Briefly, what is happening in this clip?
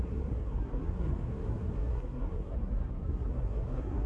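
Yamaha Tracer 9 GT motorcycle at steady cruising speed: wind rushing over the helmet camera's microphone over the three-cylinder engine's even running, with a faint steady whine.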